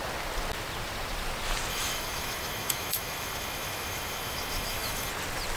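Tent being pitched: nylon fabric rustling as a tent pole is clipped to the inner tent, with one sharp plastic click about three seconds in. A few faint high chirps come a little before the five-second mark.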